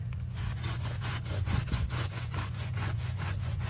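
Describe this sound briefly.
A wooden board worked back and forth in a sawing motion across the edges of a concrete form, scraping over wet concrete as it screeds a freshly poured pad level. The strokes are steady and regular, with a few brief pauses.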